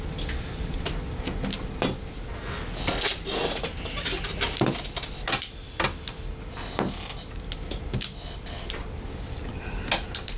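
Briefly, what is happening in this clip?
Mahjong tiles clicking and clacking as they are drawn, set down and discarded on an automatic mahjong table, in sharp irregular clicks.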